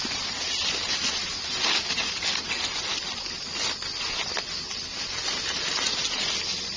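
Dry leaf litter and grass rustling and crackling in irregular bursts as gloved hands dig around and pick termite mushrooms, over a steady high-pitched drone.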